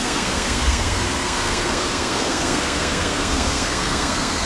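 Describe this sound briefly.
High-pressure washer jet spraying water against the side panels of a motorhome: a steady, loud hiss of water.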